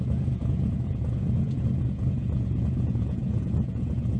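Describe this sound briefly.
Twin-turbo 632 cubic-inch big-block V8 of a 1968 Chevrolet Camaro, breathing through four mufflers, idling loud and steady as the car creeps forward.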